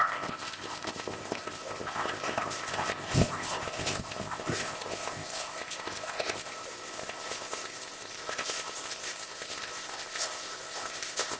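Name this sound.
dog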